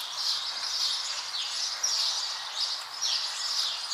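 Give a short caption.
Many small birds chirping at once: a dense, unbroken chorus of short, high chirps over a faint hiss.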